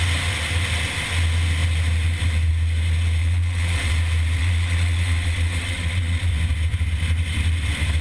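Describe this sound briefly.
A Mini driving along a winding road, heard from a camera mounted outside on the car: a steady low engine and road rumble under a loud hiss. The hiss eases briefly several times.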